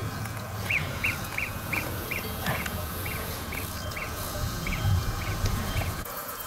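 An animal calling in a quick series of short, high notes, about three a second, over a low rumble that cuts off near the end, with a low thump about four and a half seconds in.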